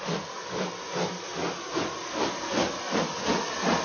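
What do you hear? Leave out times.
USA dock tank (USATC S100 0-6-0T) steam locomotive pulling away with a train.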